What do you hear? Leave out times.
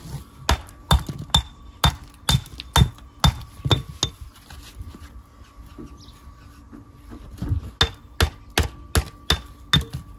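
Hammer striking building stone, trimming stones for a stone wall.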